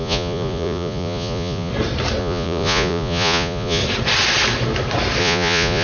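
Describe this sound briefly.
Dry spaghetti being handled and dropped into a stainless stockpot of boiling water: scattered clicks and rattles of the stiff strands and the cardboard pasta box.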